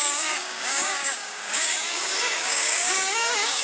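Several radio-controlled off-road racing buggies and truggies running on the track, their small engines revving up and down. The high, overlapping whines rise and fall with each burst of throttle.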